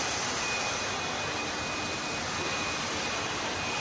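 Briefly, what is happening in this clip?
Rubber hose extrusion line running: a steady machine noise with a constant high whine.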